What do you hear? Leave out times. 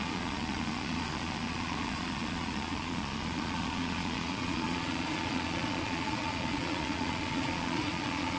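A large sawmill band saw running steadily and cutting timber as the boards are fed through the blade.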